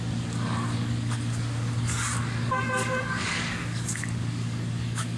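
Small single-cylinder horizontal diesel engine running steadily and driving a concrete pan mixer through V-belts. A short pitched tone sounds about two and a half seconds in.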